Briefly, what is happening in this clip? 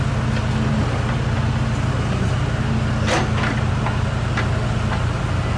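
Backhoe loader's diesel engine idling steadily, with rain hissing down and a few sharp clanks.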